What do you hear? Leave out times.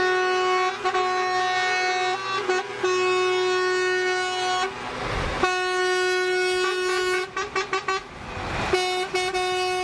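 Air horns of passing lorries and fire engines in a convoy, sounding long held blasts at several pitches one after another.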